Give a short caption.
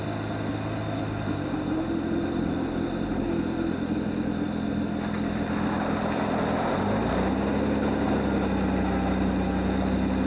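1997 Lexus LX450's 4.5-litre inline-six engine pulling at crawling speed.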